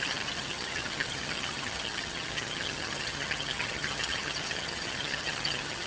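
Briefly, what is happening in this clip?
Shallow creek water running over stones, a faint steady trickle.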